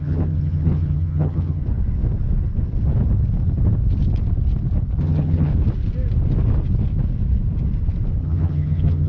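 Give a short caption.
Wind buffeting the camera's microphone as a track bike is ridden at racing speed, a loud, steady rumble.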